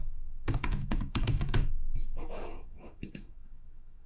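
Typing on a computer keyboard: a quick run of key clicks for about the first two seconds, then a few scattered keystrokes that thin out toward the end.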